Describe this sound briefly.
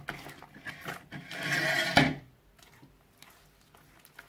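Glue slime mixed with clay and kinetic sand being squished, stretched and kneaded by hand: irregular sticky clicks and crackles.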